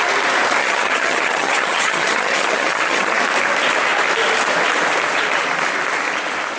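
Audience clapping in a large hall, steady applause that fades out near the end.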